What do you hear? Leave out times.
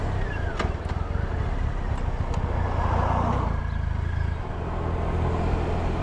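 Motorcycle engine running under way, with wind and road noise.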